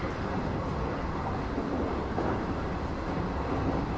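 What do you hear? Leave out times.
Cabin noise inside a Nishitetsu Tenjin Ōmuta Line limited express electric train running between stations: a steady low rumble of the wheels and running gear on the track.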